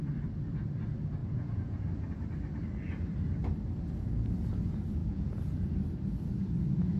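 A steady low rumble, with a faint brief higher-pitched sound about two and a half seconds in.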